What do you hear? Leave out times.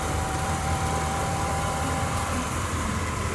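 Vintage car engine running steadily at a low, even pace.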